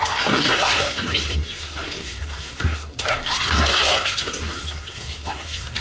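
Hot water splashing and trickling in a bathroom basin as it is scooped onto the face to warm the skin before a shave; loudest in the first second or so, then quieter.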